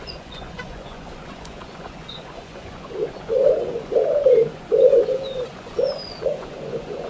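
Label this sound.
pigeon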